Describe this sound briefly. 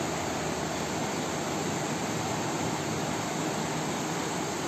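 Floodwater rushing through a street as a steady, unbroken noise, with a faint steady hum beneath it.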